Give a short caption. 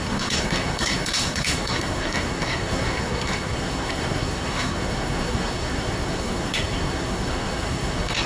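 Light metallic clicks and clinks of a nut, washers and wrench being handled on a threaded harmonic balancer installer tool.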